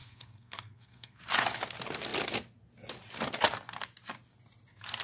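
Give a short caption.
Old, dry paper sheets rustling and crinkling as they are handled and turned over, in several separate bursts.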